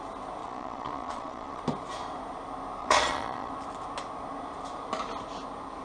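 Hands working insulated electrical wire, making a few light clicks and taps. One sharper clack with a short ring comes about three seconds in, over a steady background hum.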